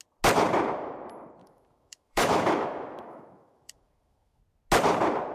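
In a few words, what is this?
pistol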